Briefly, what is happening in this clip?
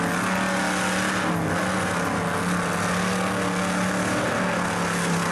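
Mud truck engine running hard at high, sustained revs.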